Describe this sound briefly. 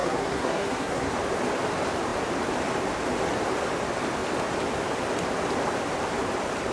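Fast river current rushing steadily through a riffle close by.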